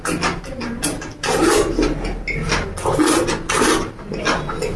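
Chewing and slurping of chow mein noodles eaten by hand: a run of irregular wet mouth noises, one every half second or so.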